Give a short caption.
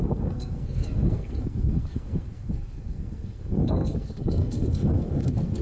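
Metal climbing hardware (carabiners and cams racked on a harness) clinking and jangling irregularly with the climber's moves, over a continuous low rumble on the microphone.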